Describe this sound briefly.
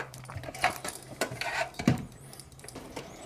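Small metallic clicks, taps and knocks from a DVR's sheet-metal case being handled and its cover screws worked with a pen-style precision screwdriver.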